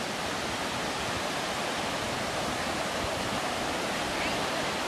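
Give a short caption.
Low surf washing steadily onto a sandy Gulf of Mexico beach: a continuous, even hiss of small breaking waves.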